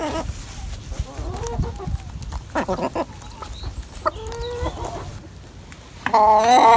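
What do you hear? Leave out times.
Chickens clucking on and off, short calls scattered throughout.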